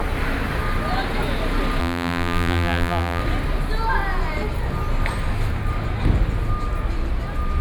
Dianchi Road, Shanghai - in the Street
Walking on the road, Garbage trucks are finishing the sound of garbage, Binaural recording, Zoom H6+ Soundman OKM II